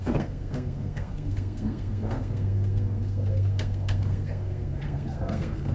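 Classroom background while students work: faint, indistinct voices, scattered irregular clicks and taps, and a low steady hum that swells in the middle.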